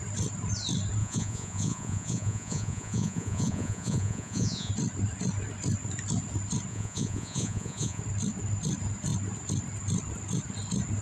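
Newborn kittens suckling at their mother: soft, rhythmic sucking clicks, about three a second, with a faint steady high whine behind.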